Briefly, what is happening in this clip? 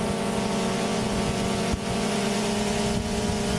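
DJI quadcopter's electric motors and propellers buzzing steadily, their pitch shifting as the drone manoeuvres.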